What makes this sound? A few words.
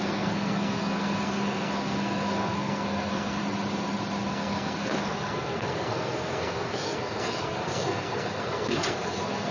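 hum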